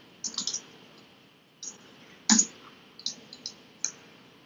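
Soft, scattered clicks of a computer keyboard and mouse. There is a quick run of clicks near the start, a slightly louder single click about halfway, and another short run after it.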